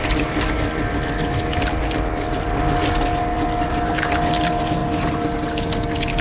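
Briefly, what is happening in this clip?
A boat engine runs steadily under a low rumble of wind and water, with scattered light clicks and knocks.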